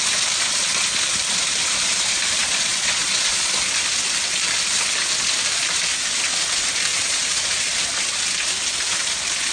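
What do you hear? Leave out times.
Steady, even hiss of running water, mostly high-pitched with little low rumble.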